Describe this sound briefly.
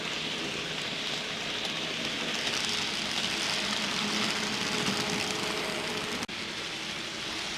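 N-scale model trains running on the layout.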